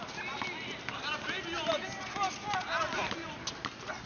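Several people's voices talking and calling out, with a few sharp knocks of a basketball bouncing on an asphalt court.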